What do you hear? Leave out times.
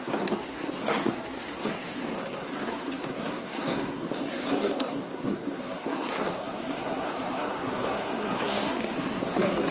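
Focus Jam2 e-mountain bike rolling over a rough, broken-up old rail bed.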